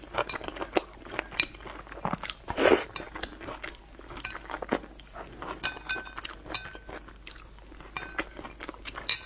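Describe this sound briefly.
Close-miked mukbang eating: steady wet chewing with chopsticks clicking and clinking against a ceramic bowl.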